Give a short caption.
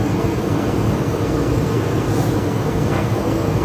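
A loud, steady, low mechanical rumble with no breaks.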